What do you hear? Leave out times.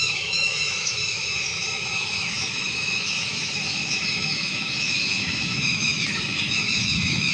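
Red-wattled lapwing calling: high-pitched notes repeated and overlapping almost without pause.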